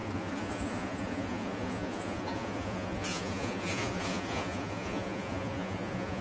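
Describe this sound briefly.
Steady low background hum.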